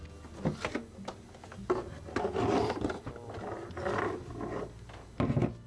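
A thermos and kitchenware being handled on a wooden counter: light clicks and knocks, a scraping rub through the middle, and a heavy double knock near the end.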